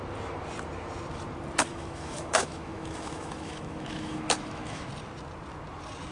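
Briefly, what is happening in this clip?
Skateboard rolling on an asphalt road.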